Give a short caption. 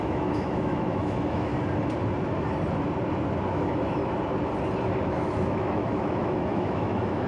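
Interior running noise of an MTR M-Train metro car travelling through a tunnel: a steady, loud roar of wheels on rail with a steady hum and a few faint ticks.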